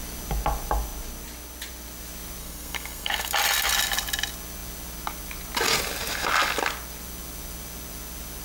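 Dark granular substrate poured from a plastic spoon into a clear acrylic container: two short spells of granules trickling and rattling onto the container floor, about three seconds in and again about five and a half seconds in. Faint, with a few soft knocks from the container being handled near the start.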